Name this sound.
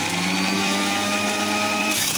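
juicer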